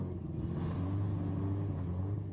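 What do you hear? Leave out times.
Rally car engines running and revving as the cars drive slowly past, their pitch rising and falling, mixed with passing road traffic.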